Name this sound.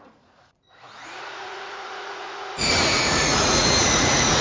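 circular saw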